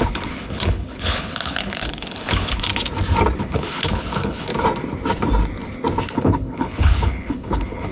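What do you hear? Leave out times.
Wire nuts being twisted off and the supply wires handled by hand at a dishwasher's electrical junction box: small, irregular clicks, rattles and rustles, with a few louder knocks.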